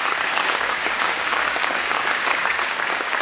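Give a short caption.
Audience applauding.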